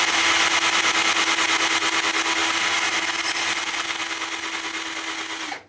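Electric drill spinning a long, thin twist bit through the knuckles of a wooden hinge, running at one steady speed with a high whine, then stopping abruptly near the end.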